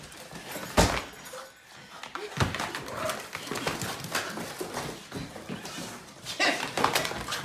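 A dog wrestling with a flattened cardboard box, the cardboard scraping and rustling on a wooden floor. Sharp knocks break in: the loudest about a second in, another near the middle, and several close together near the end.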